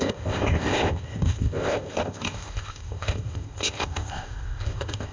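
Metal tools clinking and plastic rattling as sockets are handled in a plastic socket-organiser drawer, then scattered clicks and scrapes of hands working at a car's shift boot and console trim.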